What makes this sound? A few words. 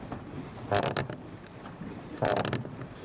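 pedal boat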